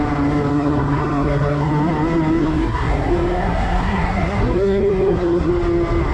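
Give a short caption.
Go-kart engine heard from onboard while lapping a kart track, its revs climbing on the straights and dropping back for corners several times over.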